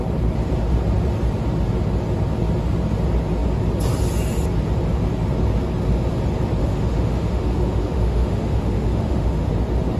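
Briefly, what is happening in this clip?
Steady low mechanical drone of rooftop exhaust fans running.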